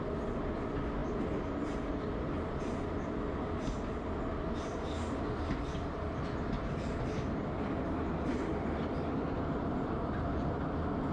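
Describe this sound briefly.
Moscow metro Ezh3 subway car running at speed through a tunnel, heard from inside the passenger carriage: a steady, loud running rumble with a faint motor hum.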